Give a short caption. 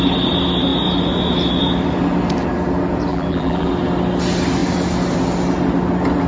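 JR 115 series electric train at the platform, giving off a steady low hum from its onboard equipment.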